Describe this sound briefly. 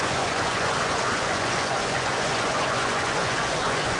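Heavy rain falling steadily, an even, unbroken hiss of countless drops.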